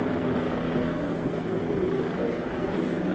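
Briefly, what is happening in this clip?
Steady low hum of an idling engine over outdoor street noise.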